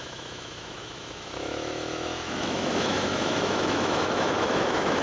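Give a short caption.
Scooter engine running under way.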